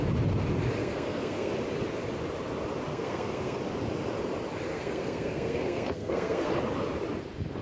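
Ocean surf breaking and washing up a sandy shore as a steady rush of waves, with wind buffeting the microphone, strongest in the first second.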